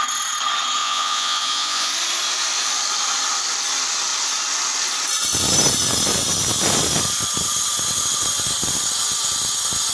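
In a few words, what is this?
power saw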